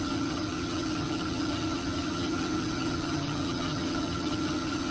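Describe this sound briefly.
Myford lathe running steadily under its electric motor, a constant hum and whine from the motor and drive as the chuck spins.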